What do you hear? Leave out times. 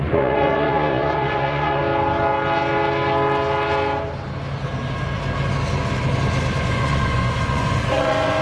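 Union Pacific diesel freight locomotives sounding their horn as the train rolls by.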